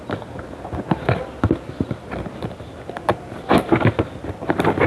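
Small scissors cutting and prying through the clear packing tape sealing a cardboard box, with cardboard rubbing: a series of faint, irregular clicks and scrapes.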